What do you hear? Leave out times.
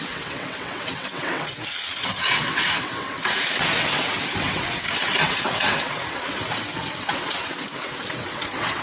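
Paratha dough sizzling on a hot iron tawa, with a few clinks and scrapes of a metal spatula.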